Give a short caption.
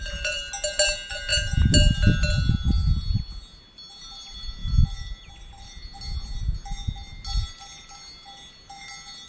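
Several livestock bells clanking irregularly and overlapping, as animals wearing them move about.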